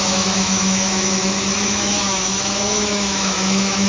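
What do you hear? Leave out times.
Fortis Airframes Titan tricopter's three electric motors and propellers spinning as it lifts off the grass into a low hover: a steady buzzing hum that holds one pitch.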